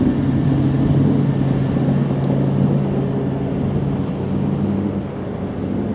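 Steady low hum of a river passenger ship's engines, with wind noise on the microphone.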